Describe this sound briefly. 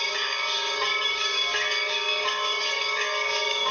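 Orthodox church bells rung by a bell ringer pulling the clapper ropes by hand, several bells sounding together in a fast peal that carries on without a break.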